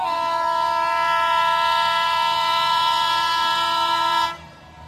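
A single long horn blast, one steady chord held for about four seconds and then cut off sharply, leaving a faint hiss.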